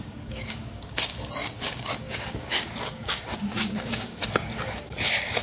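Scissors cutting through packing foam: a run of faint, irregular snips and rasps.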